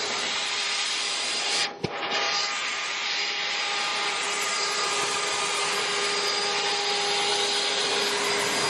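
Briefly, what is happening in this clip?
EGO 575 CFM 56-volt cordless leaf blower running: a steady rush of air with a steady motor whine as it blows water off a car's painted hood.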